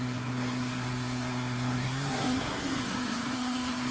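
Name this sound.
crane engine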